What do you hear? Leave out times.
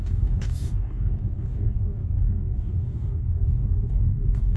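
Steady low road and tyre rumble inside the cabin of a Tesla electric car driving slowly.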